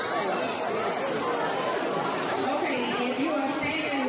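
Crowd chatter: many children and adults talking at once in a school gymnasium.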